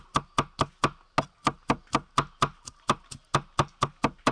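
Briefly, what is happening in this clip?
Cleaver chopping peeled garlic on a thick wooden chopping block.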